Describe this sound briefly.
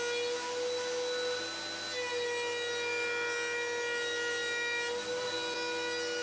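Router spinning in a router table, cutting the edge of a plywood board fed along the bit: a steady motor whine whose pitch dips and shifts slightly as the cut loads it.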